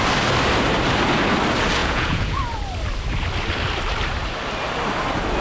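Atlantic Ocean surf breaking and washing up the beach, with wind buffeting the microphone.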